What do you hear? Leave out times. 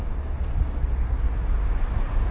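Road and traffic noise heard while riding a bike, with a deep wind-and-road rumble that builds steadily louder.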